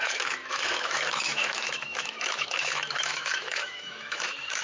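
Scallop shells clattering against each other and a ceramic bowl as a potful of steamed scallops is tipped in, a rapid irregular run of hard clicks.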